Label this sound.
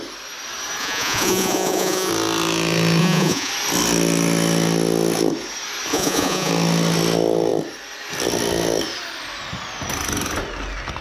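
rotary hammer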